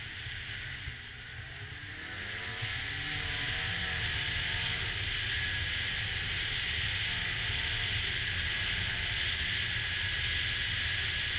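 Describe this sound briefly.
Snowmobile engine and track running under way, the engine pitch wavering up and down with the throttle.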